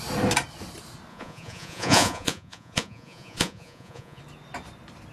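Handling noises from a slide-out boat galley stove and its cabinet: a scraping swish as it slides about one and a half seconds in, then a couple of sharp clicks or knocks about a second apart.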